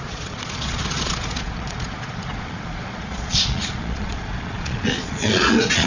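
A person coughing in a few short bursts over a faint low hum, about four and a half seconds in and again near the end.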